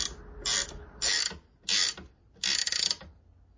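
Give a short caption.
Ratcheting ring spanner clicking in short strokes as it tightens the nuts bolting the pottery wheel's electric motor to its mounting plate.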